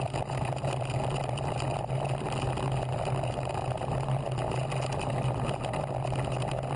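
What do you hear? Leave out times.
Ride noise of an electric mountain bike rolling over a grassy field track, picked up by a handlebar-mounted action camera: a steady low drone under constant rumble and rattle from the tyres and frame, with small scattered knocks from bumps.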